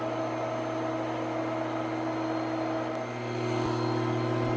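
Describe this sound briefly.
Fronius TIG welding machine running idle.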